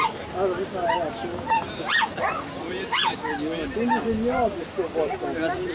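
A dog barking in short, high yips, the two loudest about one and a half seconds in and a second later.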